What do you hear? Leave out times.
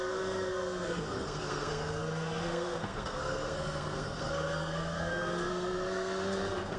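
Ford Sierra Cosworth rally car's turbocharged four-cylinder engine at racing speed, its revs climbing and dropping again and again through the gears.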